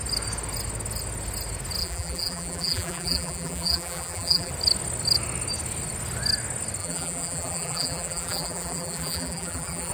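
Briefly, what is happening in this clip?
Crickets chirping.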